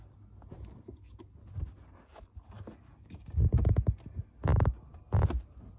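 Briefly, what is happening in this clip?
Honda Civic Type R's plastic centre-console trim being pried loose with a pry tool: irregular clicks, scrapes and knocks as its clips are worked free, with several louder thunks spread through, all over a faint steady low hum.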